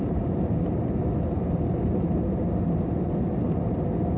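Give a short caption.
Steady cabin noise of an airplane in flight, heard from inside the cabin: engine and airflow drone with a constant low hum and fainter higher tones over a rushing noise.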